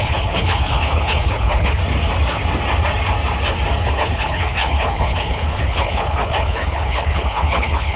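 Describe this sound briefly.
Steam-hauled passenger train pulling away, its coach wheels clicking over the rail joints above a steady low rumble. The train is headed by Bulleid Battle of Britain class Pacific 34070 Manston.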